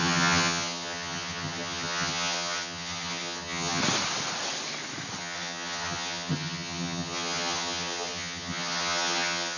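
Skis hissing and scraping over packed, chopped-up snow on a downhill run, swelling and easing with each turn, with wind buffeting the microphone. A few short knocks stand out about two-thirds of the way through.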